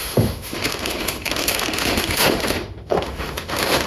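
Clear plastic protective bag crinkling as it is pulled off an unboxed oscilloscope, with two short light knocks, about half a second in and about three seconds in.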